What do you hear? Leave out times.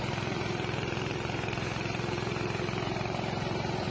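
Mini rice milling machine running steadily, its small 6.5 hp engine driving the mill as paddy is milled into rice.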